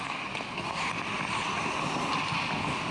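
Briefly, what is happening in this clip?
Ice hockey play close to the goal: a steady scraping hiss of skate blades on the ice.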